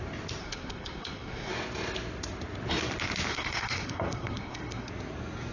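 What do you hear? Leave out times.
A few single clicks.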